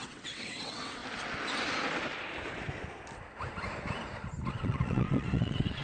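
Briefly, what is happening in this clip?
Traxxas Summit electric RC truck's motor and gearing whining, the pitch rising and falling with the throttle.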